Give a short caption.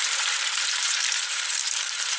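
Battered bitter gourd strips deep-frying in hot oil in a wok: a steady sizzling hiss.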